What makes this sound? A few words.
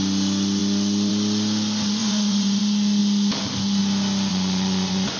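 car engine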